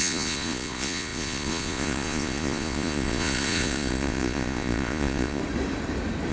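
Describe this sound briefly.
A freight train's cars rolling past at close range.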